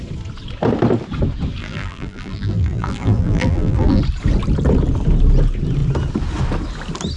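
Kayak on the water: a few irregular splashes and knocks from the paddle and hull, over a low wind rumble on the microphone.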